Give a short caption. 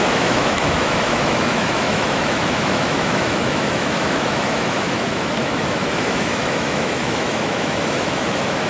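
Ocean surf and churning whitewater: a steady rush of breaking waves.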